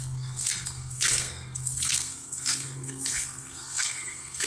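Wet quicksand squelching as feet and legs are worked free of it: a string of short, irregular wet squelches.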